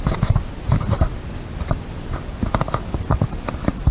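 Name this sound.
footsteps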